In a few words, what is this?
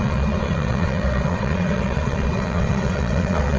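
freight train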